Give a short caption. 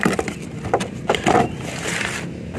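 A cardboard toy box with a plastic window being handled and opened.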